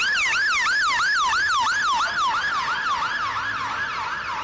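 Ambulance siren on the fast yelp setting, its pitch sweeping rapidly up and down about three times a second, growing a little fainter near the end.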